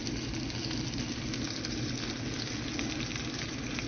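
Seasoned pork roast searing in olive oil in a pan: a steady sizzle with many fine crackling pops.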